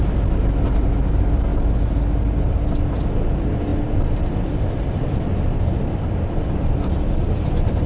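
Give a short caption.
Road and engine noise of a vehicle driving steadily: a low rumble with a faint steady engine hum.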